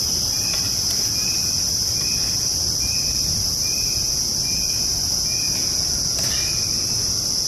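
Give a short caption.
Dense rainforest insect chorus: a steady, high-pitched drone.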